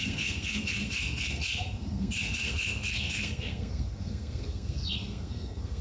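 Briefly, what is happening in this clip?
Birds calling.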